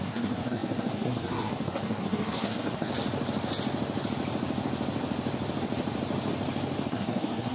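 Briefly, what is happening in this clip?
Stone-crushing machinery running steadily and loudly.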